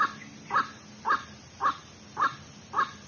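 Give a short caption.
White-breasted waterhen (ruak-ruak) lure call.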